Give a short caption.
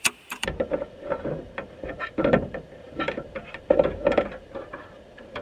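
Underwater crackling and clicking inside a wire crab pot.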